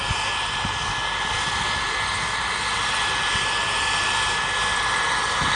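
Bell 412 helicopter flying low: the steady high whine of its twin turboshaft engines over the broad rush of the rotor, growing slightly louder.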